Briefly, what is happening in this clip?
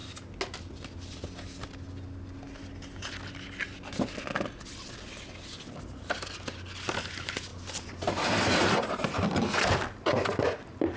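Hands handling a cardboard headset box and its paper leaflets: scattered rustling, scraping and light knocks.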